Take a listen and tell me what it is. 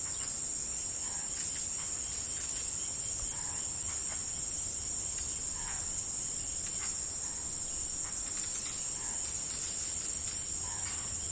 Forest Evening #1
Stereo field recording taken at 6:15PM deep in the woods of rural North Carolina on the eastern seaboard of the United States. Largely free of human sounds.